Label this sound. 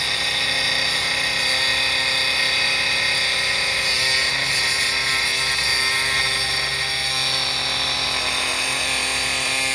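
angle grinder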